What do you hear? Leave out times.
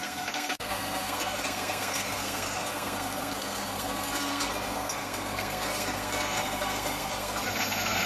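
Power grinding of a leaf-spring steel knife blank, starting on a belt grinder, running steadily through several edited takes.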